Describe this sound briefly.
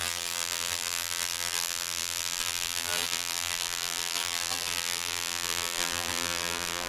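Hot water poured into a wide steel pan of rice frying in oil, the pan hissing and sizzling loudly as the water hits the hot fat and turns to steam.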